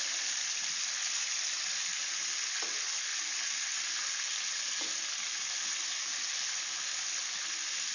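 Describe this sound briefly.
Marinated broiler chicken pieces sizzling steadily in hot soybean oil in a wok, with the occasional scrape and tap of a metal spatula turning the pieces.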